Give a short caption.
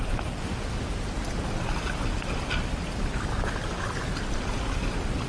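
Kayak paddle strokes.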